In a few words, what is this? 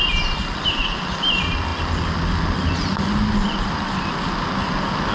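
golf putt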